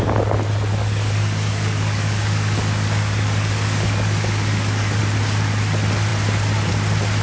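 Lake boat's engine running with a steady low drone, over the rush of water churning in its wake.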